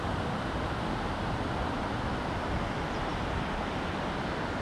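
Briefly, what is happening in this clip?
Fast, shallow mountain river rushing over rocks and rapids, a steady broad hiss of water, with wind buffeting the microphone.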